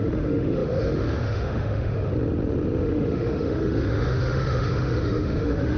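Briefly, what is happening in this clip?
A vehicle driving on a road: steady engine and tyre noise with a low rumble, and brief swells of higher hiss now and then.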